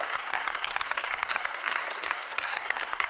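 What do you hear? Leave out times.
Audience applauding.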